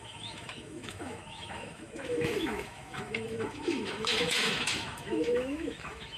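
Domestic pigeons in a loft cooing over and over, low rolling calls. One sharp clack cuts through about two-thirds of the way in.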